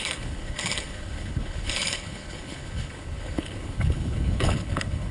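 Footsteps crunching over grass and wood-chip mulch, with rustle of gear carried by the walker. Near the end come two sharp clicks about half a second apart.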